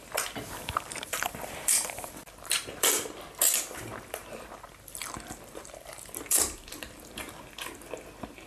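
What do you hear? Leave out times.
Close-up eating sounds of fufu and okro soup eaten by hand: wet mouth smacks and slurps, with many short, sharp clicks at irregular intervals.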